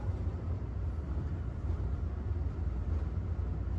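An MBTA Green Line light-rail car running along the track, heard from inside the car: a steady, deep rumble with even running noise over it.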